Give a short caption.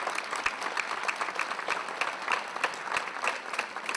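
Theatre audience applauding steadily, dense clapping from many hands, as a guest is welcomed onto the stage.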